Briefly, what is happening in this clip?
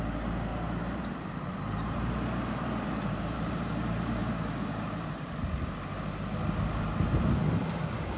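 JCB 3DX backhoe loader's diesel engine working under load as its front loader bucket pushes and carries soil, the engine note rising and falling as it is throttled up and down, with a few short breaks.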